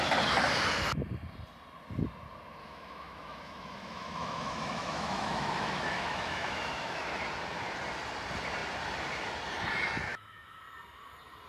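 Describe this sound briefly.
Electric trains at a station platform. First a red S-Bahn electric multiple unit pulls in, its traction motors whining and falling in pitch as it brakes.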